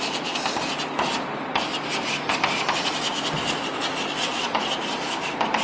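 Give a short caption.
Chalk writing on a blackboard: a quick, irregular run of short scratching strokes and taps as a line of words is written, over a steady background hiss.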